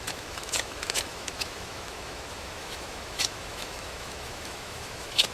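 Knife blade shaving a small piece of wood by hand, a few short sharp scrapes spaced irregularly. Under it is a steady background hiss, the distant noise of settlements that carries even into the woods.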